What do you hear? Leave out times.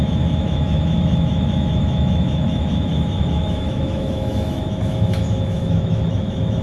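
Steady low rumble with a faint high whine and hum at the landing of a Schindler 3300 AP machine-room-less passenger lift while the car is called and arrives.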